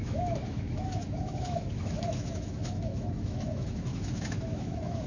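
Spotted doves cooing: a steady run of short arching coos, about two a second, over a constant low rumble.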